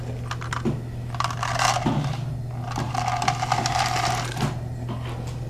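Wort at a rolling boil in a stainless brew kettle over a propane burner. A steady low hum runs under irregular crackling and bubbling, with two stretches of louder hiss in the middle.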